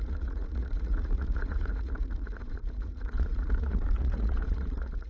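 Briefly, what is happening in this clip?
Loud, continuous wind buffeting and rolling rumble on a bike-mounted camera's microphone as a mountain bike rides along a grassy trail.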